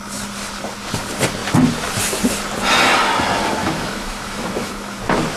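Indoor handling sounds: a sharp knock about one and a half seconds in, a rustling hiss a second later, and two more knocks near the end, over a faint steady hum.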